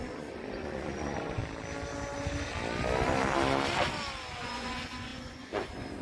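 Radio-controlled helicopter flying past. Its rotor and motor whine rises in pitch and level as it closes in, then drops in pitch as it passes about four seconds in. A brief sharp sound follows near six seconds.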